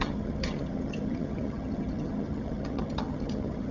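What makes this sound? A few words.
painting supplies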